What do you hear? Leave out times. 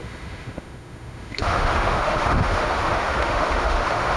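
A shallow stream running over stones and logs.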